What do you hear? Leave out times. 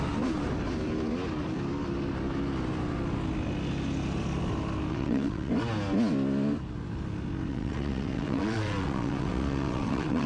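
Dirt bike engine under way, its pitch rising and falling as the throttle is worked through the gears.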